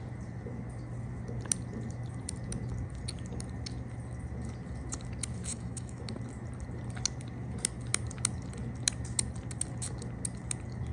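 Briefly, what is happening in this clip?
A young kitten suckling milk from a feeding bottle's rubber nipple.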